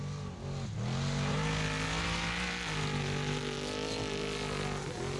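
Formula Offroad buggy's engine running at high revs on loose sand and gravel. The pitch dips about half a second in, then climbs and holds high, and drops again near the end.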